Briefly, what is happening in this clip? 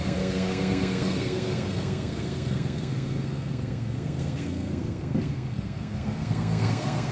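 Road traffic.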